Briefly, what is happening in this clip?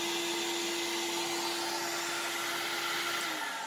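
A 1994 Hoover central vacuum running steadily with a hum, working normally.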